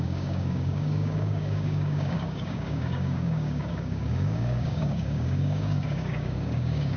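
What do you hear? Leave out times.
Off-road trial buggy's engine running steadily at low revs as it crawls over rock.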